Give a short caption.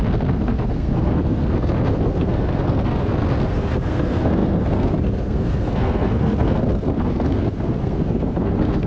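Wind rushing over the microphone of a moving motorcycle, a loud steady roar throughout.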